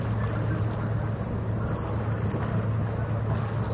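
A boat's engine drones steadily across the water in a constant low hum, with a rushing noise of wind on the microphone.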